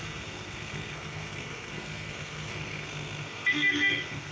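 Diesel tractor engine running with a steady low pulsing while hauling two heavily loaded sugarcane trailers. Near the end comes a brief, loud, high-pitched blast in three quick pulses.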